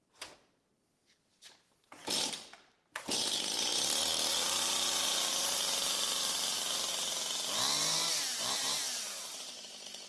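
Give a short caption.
Stihl two-stroke chainsaw being started: a few short pulls first.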